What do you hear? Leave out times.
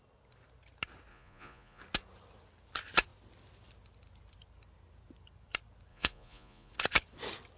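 Kahr CW9 9mm pistol fired again and again at an uneven pace, sharp single shots with several fired in quick pairs.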